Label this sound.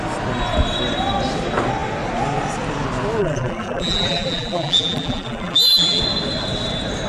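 whistle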